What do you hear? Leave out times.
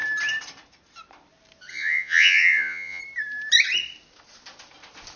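Pet cockatiels whistling.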